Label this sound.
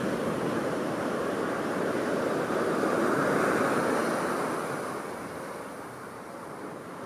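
ocean surf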